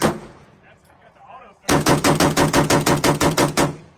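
Genesis Arms Gen-12 semi-automatic 12-gauge shotgun fired as fast as the trigger can be pulled: one shot just after the start, then a rapid even string of about sixteen shots at roughly eight a second, emptying the magazine.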